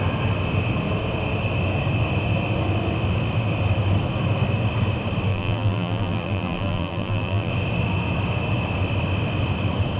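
Evening insect chorus of crickets: a steady, unbroken high-pitched trilling, over a low distant rumble that swells slightly now and then.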